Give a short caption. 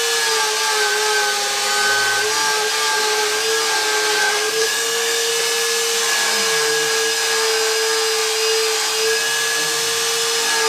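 Table-mounted spindle sander's motor running with a steady whine, its sanding drum rasping against the edge of a curved wooden strip.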